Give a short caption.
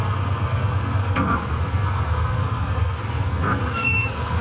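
An old pickup truck's engine running steadily, heard close up from the hood, while the truck manoeuvres and pulls slowly away. A few light clicks and two short high squeaks cut through now and then.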